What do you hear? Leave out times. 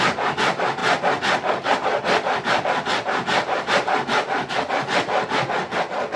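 Corn being rubbed back and forth on a hand grater to make homemade cuscuz.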